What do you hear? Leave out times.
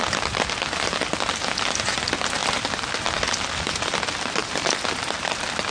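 Heavy rain falling on a tarp overhead: a steady, dense patter of drops.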